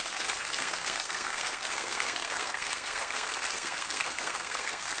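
Studio audience applauding steadily: a dense patter of many hands clapping at once.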